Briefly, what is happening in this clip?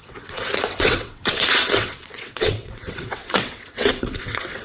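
Glossy slime mixed with foam beads being squished, stretched and folded by hand.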